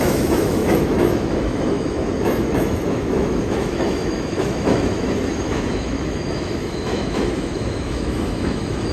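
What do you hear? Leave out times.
New York City subway train of Kawasaki R62 cars running along the track through an underground station: a steady heavy rumble with repeated clicks of wheels over rail joints and a thin, high wheel squeal.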